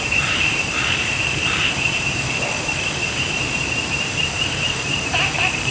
茅埔坑溼地, 南投縣埔里鎮桃米里 - Frogs chirping
Frogs chirping, In Wetland Park
Zoom H2n MS+XY
10 August 2015, 22:56